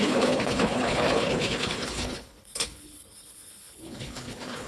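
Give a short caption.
00 gauge model Peckett W4 tank engine running: its small motor and gears whirr and its wheels rattle over the track while it shunts a wagon.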